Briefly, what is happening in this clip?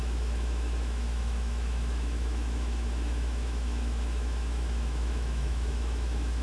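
Room ventilation running: a steady low rumble with a faint, even hum over it, unchanging throughout.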